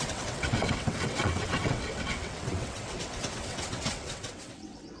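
Steel hand trowel scraping and tapping wet cement mortar along the top of a brick wall, a run of short scrapes and knocks that is thickest in the first two seconds and dies away near the end.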